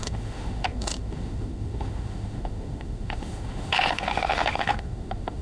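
Handling clatter of a metal lip-grip fish scale being clamped onto a largemouth bass's jaw and lifted: a few scattered clicks, then a dense burst of rattling clicks lasting about a second, about four seconds in, over a steady low rumble.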